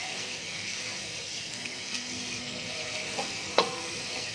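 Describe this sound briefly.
Food sizzling in hot oil in a wok while a spatula stirs it, with a steady frying hiss.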